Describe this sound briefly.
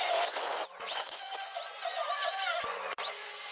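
Corded hammer drill boring out ball joint rivets, heard sped up tenfold: a high, wavering whine that stops and starts again many times in short breaks.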